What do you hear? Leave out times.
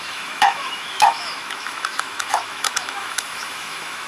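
Cleaver chopping fresh ginger on a thick round wooden chopping board.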